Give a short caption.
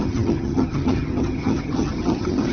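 Guinea pig chewing kale: a steady run of faint, soft crunching clicks.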